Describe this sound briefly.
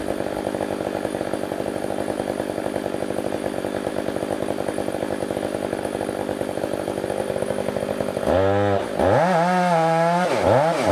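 Stihl 500i fuel-injected two-stroke chainsaw running steadily under load as it cuts into the trunk of a big old-growth spruce in a felling cut.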